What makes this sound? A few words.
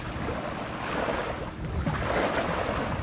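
waves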